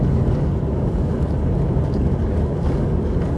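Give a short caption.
Jeep driving at a steady speed on a dirt road: a steady rumble of engine and tyres on the gravel.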